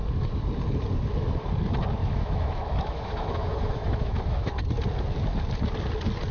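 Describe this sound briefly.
Wind buffeting a bike-mounted action camera's microphone during a gravel-bike descent on a dirt track, mixed with the rush of tyres on loose gravel. A few sharp clicks break through now and then.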